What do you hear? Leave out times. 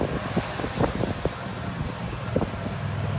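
Golf cart driving along a street: a steady low motor hum under wind and road noise, with frequent small rattles and knocks.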